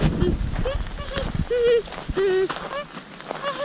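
A child's voice making short wordless humming notes, about six brief nasal tones, with a low rumble in the first second and a half.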